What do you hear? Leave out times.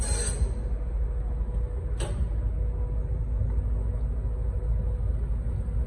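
Schindler 9300 escalator running under a rider.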